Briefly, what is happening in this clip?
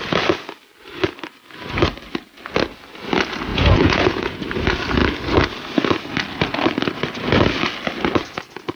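Aerial fireworks bursting with dense runs of crackling pops.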